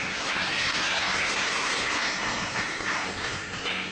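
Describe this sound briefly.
Audience applauding.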